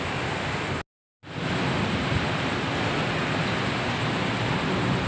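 Typhoon wind and rain making a steady rushing noise, cut off by a brief gap of silence about half a second in.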